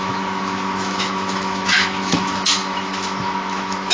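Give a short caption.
Scattered clinks and knocks of dishes, about a dozen spread irregularly, over a steady electrical hum.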